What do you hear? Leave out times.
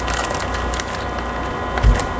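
Trading cards and a foil card pack being handled by hand.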